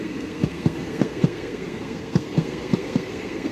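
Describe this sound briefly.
Indian Railways passenger coaches passing close at speed, their wheels clattering in a steady rhythm over the rail joints.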